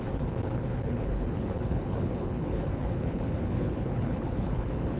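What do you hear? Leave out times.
Steady road and engine noise inside a car driving at speed, picked up by a dashcam microphone.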